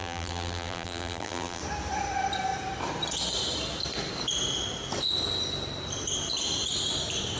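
Tennis rally on an indoor hard court: a tennis ball is struck by rackets and bounces, several sharp hits over the few seconds, the loudest about five seconds in. The hall echoes, and short high squeaks come in between the hits.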